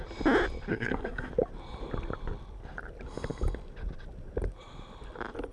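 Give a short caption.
Underwater rush of water and bubbling around a diver being pulled along by a diver propulsion vehicle, with scattered knocks and clicks against the camera housing.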